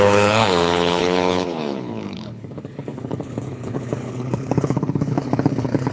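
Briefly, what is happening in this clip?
Drag-racing motorcycles revving hard and pulling away down the strip, the engine note climbing and dropping in steps as they change gear.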